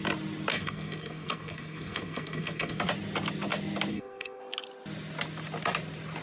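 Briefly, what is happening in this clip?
Rigid plastic housing parts of a vacuum cleaner being handled and pressed into place, giving many irregular sharp clicks and taps. A steady low hum runs underneath.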